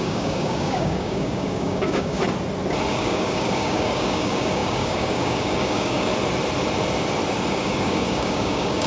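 Steady rushing noise of a commercial kitchen, with large stockpots of pork broth boiling on a row of burners. About one and a half seconds in come three quick metal knocks, like a ladle striking the pot.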